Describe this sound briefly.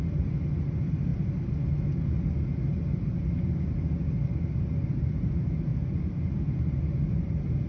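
Steady cabin rumble of a Boeing 777-200ER, engines and airflow heard from inside the passenger cabin, with a faint steady hum above it.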